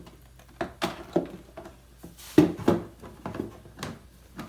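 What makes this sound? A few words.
plastic parts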